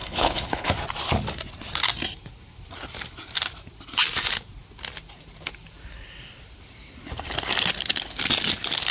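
Cardboard parts box being opened and small plastic parts bags crinkling as they are handled: a string of short rustles and clicks, quieter in the middle and busier again near the end.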